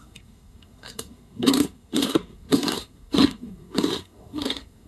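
Close-up chewing of crispy fried breaded cutlet, the coating crunching with each bite: about seven chews at a steady pace of roughly one every 0.6 seconds, starting about one and a half seconds in.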